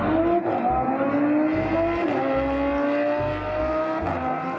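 A Lamborghini Huracán and a Ford Mustang accelerating hard down a drag strip: engine note rising steadily, dropping once at an upshift about two seconds in, then climbing again.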